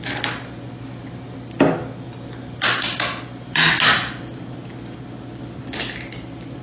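A metal teaspoon tapping an eggshell to crack it: a few sharp clicks, some in quick succession, with a softer crack about five and a half seconds in as the shell is broken open.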